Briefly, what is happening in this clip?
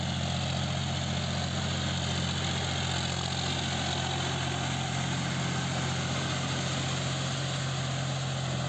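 John Deere tractor's diesel engine running steadily under load while pulling a rotary tiller through wet paddy mud.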